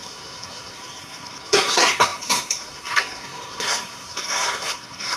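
A metal spoon stirring curd into chicken gravy in a pan, knocking and scraping against the pan in irregular strokes that start about one and a half seconds in, after a faint steady hiss.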